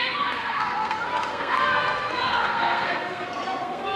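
Several high-pitched voices shouting and calling over one another.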